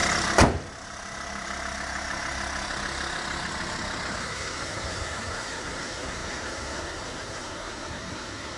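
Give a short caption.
SsangYong Rexton II's turbodiesel engine idling steadily with the bonnet open.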